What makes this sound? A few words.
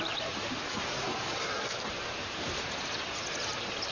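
bird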